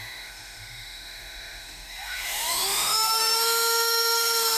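A Milwaukee M12 cordless rotary tool spins up about two seconds in with a rising whine, then runs at a steady high speed, sharpening a chainsaw chain.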